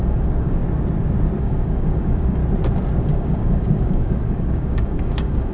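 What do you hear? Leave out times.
Steady engine and road noise inside a lorry's cab cruising on the motorway, a low even rumble with a few faint clicks scattered through it.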